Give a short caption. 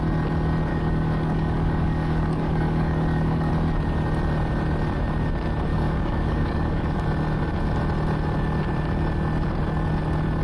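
ATV engine running steadily as the quad cruises along a trail, holding an even pitch throughout.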